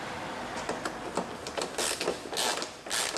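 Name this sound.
ratchet wrench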